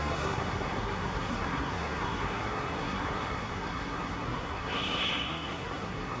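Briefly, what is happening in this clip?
An airplane passing overhead.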